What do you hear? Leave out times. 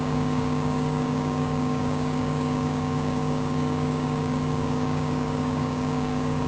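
Steady electrical hum made of several held tones over faint hiss, with no other events; it becomes slightly louder.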